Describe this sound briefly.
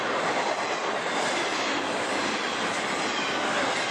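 Intermodal freight train of double-stacked containers and trailers passing close by: the loud, steady noise of steel wheels rolling on rail, with faint clicks here and there as wheels cross rail joints.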